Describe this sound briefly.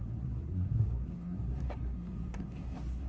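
Jeep Gladiator engine heard from inside the cab, working slowly over a rocky trail in low gear, its pitch rising and falling with the throttle.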